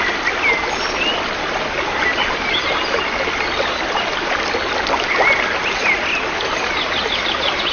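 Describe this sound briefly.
Steady running stream, with birds chirping briefly now and then over it.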